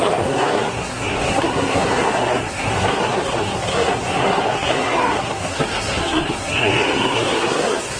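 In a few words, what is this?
blowtorch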